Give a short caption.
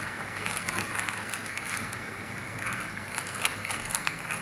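Plastic 3x3 Rubik's Cube turned quickly by hand, its layers clicking and snapping in irregular quick runs.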